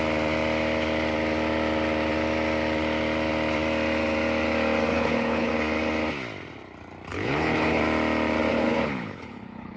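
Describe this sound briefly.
Small engine of a gas-powered pole saw revving to full throttle in five bursts and falling back to idle between them.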